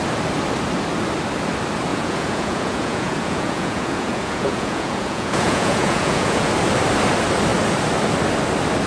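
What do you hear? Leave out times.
Steady roar of ocean surf breaking and washing ashore, with no distinct events.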